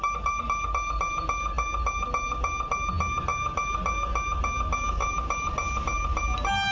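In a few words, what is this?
train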